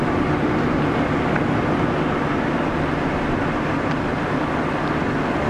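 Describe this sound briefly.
Steady rushing of fire-hose water streams under a constant engine-like hum.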